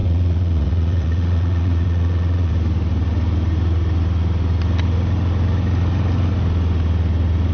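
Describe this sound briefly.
Snowmobile engine running under way, a steady low hum.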